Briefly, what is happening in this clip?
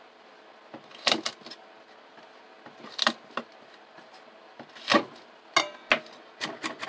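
A kitchen knife cuts garlic on a wooden cutting board.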